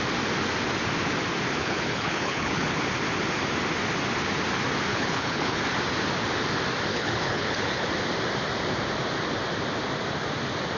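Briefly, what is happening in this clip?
Muddy floodwater of a swollen river rushing over and through a concrete intake weir: a loud, steady rush of churning water.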